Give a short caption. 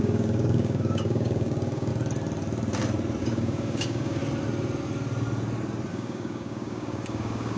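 A steady low motor hum.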